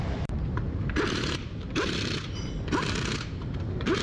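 Impact wrench fired in short bursts, about one a second, running the wheel lug nuts on. Each burst opens with a short rising whine as the motor spins up.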